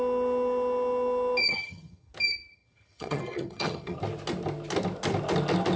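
CNY portable embroidery machine: after a steady tone lasting about two seconds, it beeps twice. It then runs its needle bar and stitch mechanism up and down with a fast, even mechanical rattle for about three and a half seconds, and stops with another beep.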